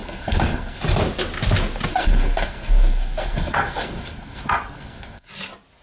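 A run of wooden knocks and thumps, about two a second, some with a deep low thud, cutting off suddenly about five and a half seconds in; a few faint clicks follow.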